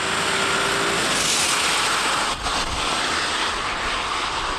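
Audi A6 C6 with the 4.2-litre V8 and an Eisenmann exhaust passing by on a wet road. The engine note is steady until about a second in. A loud hiss of tyres on wet tarmac peaks about one and a half seconds in, then fades as the car drives away.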